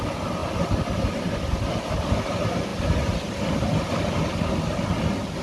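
Large pot of deer soup boiling hard, with a steady rumbling noise and uneven low rumble underneath.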